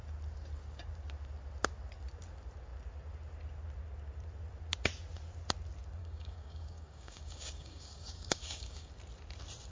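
Four sharp clicks a few seconds apart, over a steady low rumble.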